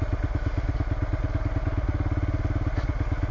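Motorcycle engine running steadily at low revs, its exhaust pulsing evenly and rapidly.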